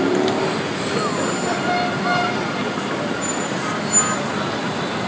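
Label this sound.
street traffic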